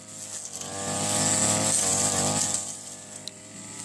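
Brush cutter engine revving up, loudest about two seconds in, then easing back down, with a couple of sharp ticks near its peak.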